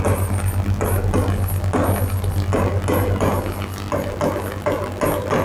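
Chalk writing on a blackboard: a string of short, irregular taps and scratchy strokes, about two or three a second, as letters are written, over a faint steady electrical hum.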